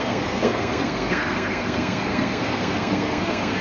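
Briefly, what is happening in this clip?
Steady rushing background noise with a low rumble underneath, unbroken throughout.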